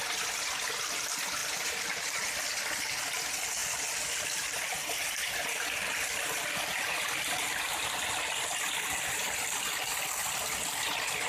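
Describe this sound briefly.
Small stream running over stones: a steady rushing of water.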